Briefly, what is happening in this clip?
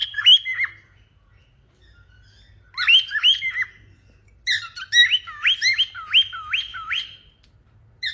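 Cockatiels chirping and whistling.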